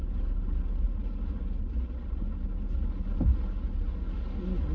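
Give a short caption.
Steady low rumble of a running vehicle.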